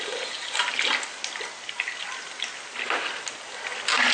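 Water trickling and dripping from a newly plumbed tap outlet as the long supply line slowly fills, with faint irregular drips and one louder splash near the end.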